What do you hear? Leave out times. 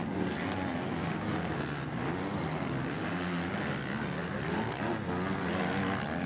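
A pack of motocross bikes racing around a dirt track, several engines revving up and down at once, their pitches overlapping and rising and falling as the riders work through the turns.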